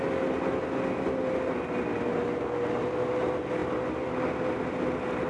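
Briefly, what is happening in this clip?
Snowmobile engine running steadily at trail-riding speed, heard from the rider's seat over a steady rush of noise.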